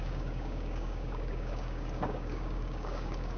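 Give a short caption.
A narrowboat's diesel engine running steadily under way, a low even hum.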